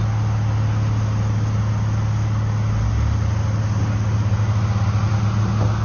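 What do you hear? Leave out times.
Heavy diesel machinery running loudly and steadily: a John Deere 544K wheel loader working its bucket in a mulch pile and driving to the feed, over the constant deep drone of a Morbark tub grinder's engine.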